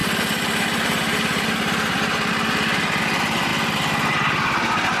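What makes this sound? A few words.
sawmill engine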